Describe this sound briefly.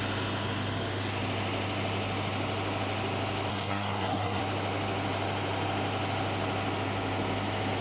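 Parked ambulance idling, a steady low mechanical hum that does not change.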